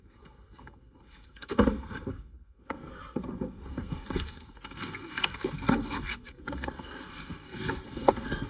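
Rummaging inside a car: hands and a cotton sleeve rustling and scraping against the seat and interior trim, close to the microphone. A sharp knock comes about two seconds in, and the rustling with scattered clicks runs on from about three seconds in.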